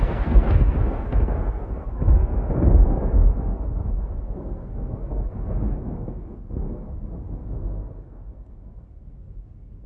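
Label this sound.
rumble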